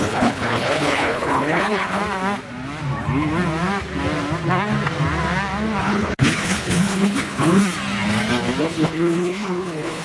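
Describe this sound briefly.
Enduro dirt-bike engines revving hard, the pitch rising and falling quickly as the throttle is worked on a steep, loose dirt climb.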